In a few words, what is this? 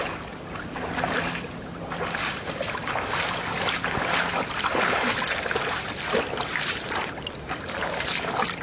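splashing footsteps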